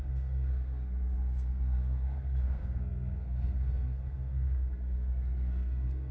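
Steady low rumble of a running vehicle, with faint small clicks and knocks over it.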